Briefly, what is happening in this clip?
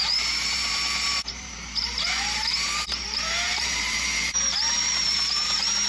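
DeWalt cordless drill boring small holes into a foam model-aircraft wing, running in several runs separated by short breaks. Its high whine dips briefly each time the bit bites into the foam.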